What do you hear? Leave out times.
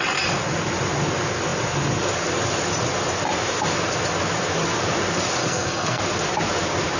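Butter sizzling gently under pav buns toasting in a non-stick pan on low heat.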